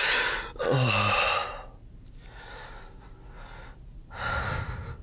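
A man sighing: a breathy exhale, then a short voiced hum that falls in pitch, followed by softer breaths.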